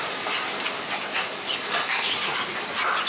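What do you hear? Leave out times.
A shih tzu and a pug puppy play-wrestling: short dog noises and scuffles.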